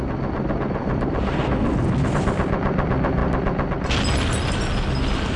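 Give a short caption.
Rapid automatic fire from a helicopter's door-mounted machine gun, a fast even rattle of shots over a steady low drone.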